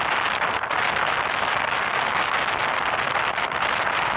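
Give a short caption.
Wind and road noise of a moving road vehicle, a steady rushing hiss with many small crackles running through it.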